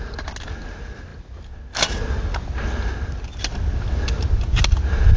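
Clicks and light rattles of a shooter's firearms and gear being handled while changing guns, with one sharper click about one and a half seconds in. Under them runs a steady low rumble.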